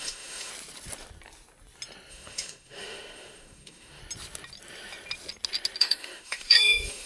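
Dry brush rustling and snapping as someone pushes down through dense scrub, then near the end a few sharp metallic clinks with a brief ring from steel recovery rigging hardware knocking together.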